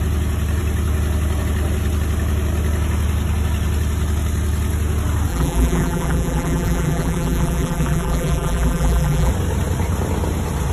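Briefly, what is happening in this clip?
Wright R-2600 Cyclone twin-row radial engine of a B-25 Mitchell running at idle on its first run after a complete overhaul, heard from inside the cockpit.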